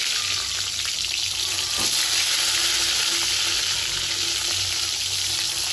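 Small whole eggplants, rubbed with turmeric and salt, sizzling in hot mustard oil in a wok. The sizzle swells about two seconds in as another eggplant goes into the oil.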